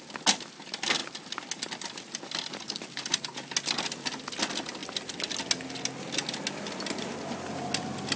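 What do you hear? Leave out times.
A child's wooden-sided wagon rolling over a concrete sidewalk, its hard wheels and loose wooden body giving a fast, irregular rattle and clicking.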